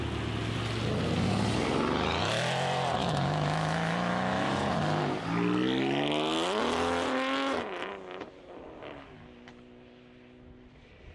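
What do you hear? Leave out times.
BMW M3 F80's twin-turbo straight-six, straight-piped through a Milltek exhaust, revving hard again and again as the car pulls away and accelerates, its pitch sweeping up and down.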